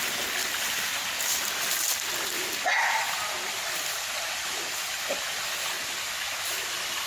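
A dog barks once about two and a half seconds in, over the steady trickling of a small woodland creek. A few footsteps rustle in dry leaves before the bark.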